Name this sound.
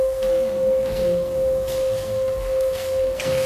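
metal instrument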